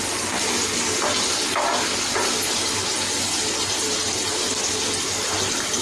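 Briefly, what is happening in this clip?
Hot oil sizzling steadily as wheat-flour and maida dough snacks deep-fry, with scattered sharp clicks and pops.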